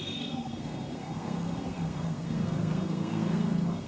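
Low, steady engine-like rumble, as from a motor vehicle, growing louder through the second half and ending abruptly.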